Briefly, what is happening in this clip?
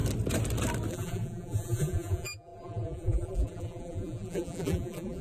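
Plastic candy bags crinkling as they are handled and scanned, over a steady low hum of store background noise.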